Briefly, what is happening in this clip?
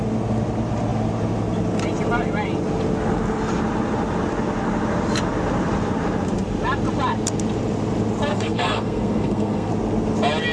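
Steady road and engine noise inside a Toyota FJ Cruiser's cabin at highway speed, a constant low hum and rumble. Short snatches of voices break in a few times.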